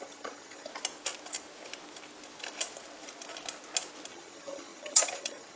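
A kitten eating dry dog food from a stainless steel dog bowl: faint, irregular clicks and crunches, the loudest about five seconds in.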